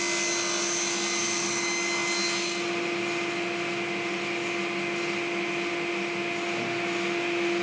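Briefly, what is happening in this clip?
Axminster cast-iron table saw with an induction motor running steadily with a constant hum while a plywood panel is pushed through the blade and ripped.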